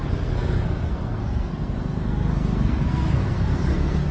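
Steady low rumble of street traffic and running engines.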